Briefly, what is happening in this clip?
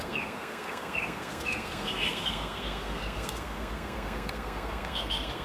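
Small birds chirping in short, high calls again and again over a steady low rumble and outdoor noise.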